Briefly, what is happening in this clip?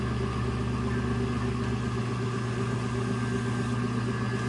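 Electric potter's wheel motor humming steadily as the wheel spins.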